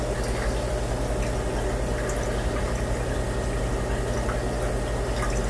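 Steady hum of aquarium equipment with water trickling, and scattered faint clicks and drips.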